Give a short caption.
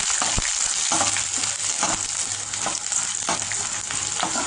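A tempering of peanuts, lentils, curry leaves, green chillies, cumin and mustard seeds sizzling in hot oil in a kadai, with scattered crackles.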